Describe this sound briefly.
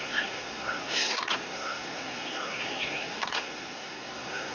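Camera shutters clicking, sometimes a single frame and sometimes a quick burst of several frames.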